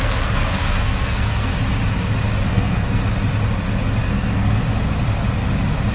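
Ford F250 V8 engine idling steadily, heard from the open engine bay, with a faint fast ticking over the idle.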